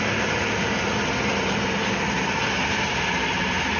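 Engine of an open-sided safari tour vehicle running steadily as it drives along, heard from a passenger seat inside, with a low even hum.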